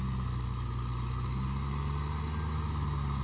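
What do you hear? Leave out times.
Kubota M6040 SU tractor's diesel engine running under load as it tills a flooded rice field.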